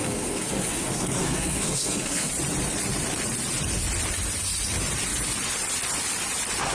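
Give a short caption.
Steady rain hissing.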